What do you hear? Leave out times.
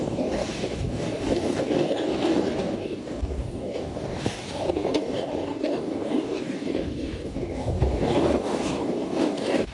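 Snowboards scraping and carving over groomed snow, mixed with wind rushing on the microphone of a rider filming while going downhill. The noise swells and eases as the riders turn.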